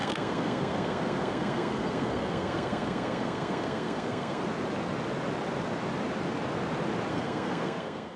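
Steady rushing of a river flowing past, with a few light clicks of gear being handled just after the start; the sound fades out just before the end.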